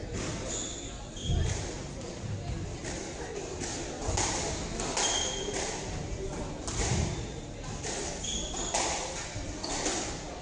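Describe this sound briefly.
Squash rally: the ball cracks off rackets and thuds against the court walls in an irregular run of sharp hits, with short squeaks from court shoes on the wooden floor between them.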